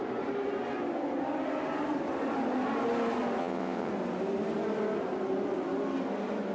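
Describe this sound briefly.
A pack of Lightning Sprints, small winged dirt-track sprint cars, racing together with several engines revving at once, their pitches wavering up and down as the drivers work the throttle through the turns.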